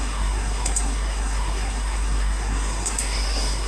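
A few faint computer mouse clicks, some in quick pairs, over a steady low hum.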